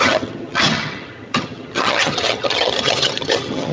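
A series of sharp knocks and clacks, spaced out at first, then a quick rattling run of clacks in the middle, over a faint steady low hum.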